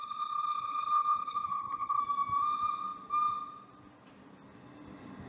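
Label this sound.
train whistle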